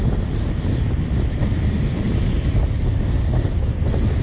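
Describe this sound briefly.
Steady low rumble of a vehicle under way, its engine and tyres running on the road, with wind noise on the microphone.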